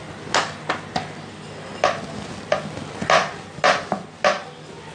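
Metal rolling pin rolling out paratha dough on a stainless steel plate, knocking against the plate in about nine sharp, irregularly spaced clacks.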